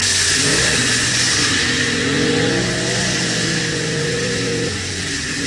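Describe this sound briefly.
ATV engine revving up and down over and over.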